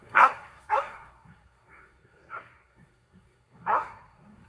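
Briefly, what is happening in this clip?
A dog barking.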